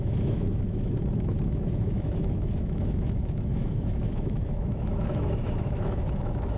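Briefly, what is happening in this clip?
Pipistrel Virus light aircraft's engine and propeller running steadily, heard inside the cockpit, as the plane rolls over a grass airfield with scattered light knocks from the ground roll.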